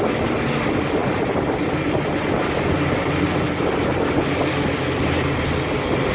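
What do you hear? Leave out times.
Freightliner M2 rear-loader garbage truck driving, heard from its rear step: a steady diesel engine note under loud road and wind hiss from tyres on wet pavement.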